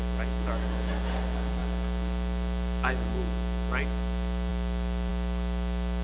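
Steady electrical mains hum, a buzz with many overtones, on the church sound system's feed while the pastor's microphone has dropped out. A faint, distant voice comes through a few times.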